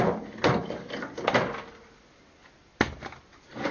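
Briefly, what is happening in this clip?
Rubble and stones being scooped up and dropped into a metal wheelbarrow: bursts of scraping and clattering, a short pause.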